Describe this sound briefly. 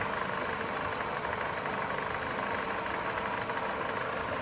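1998 Mercedes-Benz petrol engine idling steadily.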